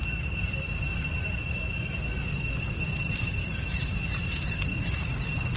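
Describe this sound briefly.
Steady high-pitched insect drone.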